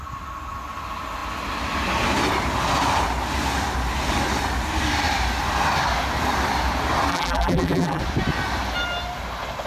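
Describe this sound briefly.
A three-unit TER 2N NG double-deck electric train passing at speed, a rushing noise that builds up with a rhythmic clatter of wheels over the rail joints.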